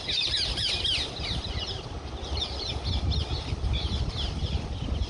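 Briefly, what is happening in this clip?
Many birds chirping and chattering at once.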